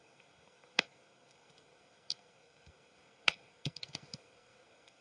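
Computer mouse and keyboard clicks: two sharp single clicks, about half a second in and near the middle, then a quick run of lighter key taps.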